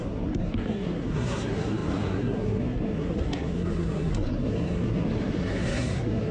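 Wind buffeting the microphone: a steady low rumble, with a few light knocks in the first second and one more a little past four seconds.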